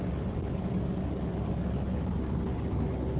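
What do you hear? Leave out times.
1955 Fargo pickup's 251 flathead six-cylinder engine running steadily while cruising, heard from inside the cab as an even low drone.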